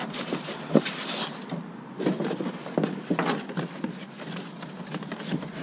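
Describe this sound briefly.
Handling noise: a cardboard box, a styrofoam packing insert and a paper manual being shuffled and packed on a truck tailgate, with irregular rustles, knocks and scrapes.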